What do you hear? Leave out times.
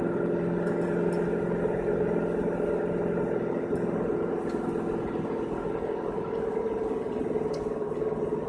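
Car engine and drive running, heard from inside the cabin while driving slowly on a snowy road.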